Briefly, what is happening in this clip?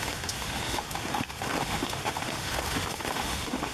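Steady rain falling on leaves, with close eating sounds: a wooden spoon clicking against a clay bowl, slurping and chewing.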